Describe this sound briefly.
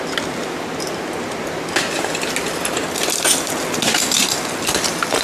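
Ice axe picks and crampon front points striking and kicking into waterfall ice in sharp, irregular hits, with climbing hardware racked on the harness clinking and jangling.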